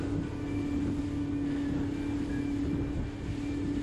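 Boat engine running at a steady speed under way, a constant drone over the rush of wind and water from the hull moving through choppy water.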